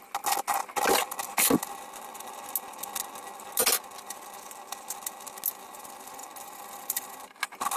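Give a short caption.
Tap water running into a stainless steel sink while a scouring pad scrubs the steel blades of a pair of scissors, with frequent small metallic clicks and clinks of the blades and a few louder knocks.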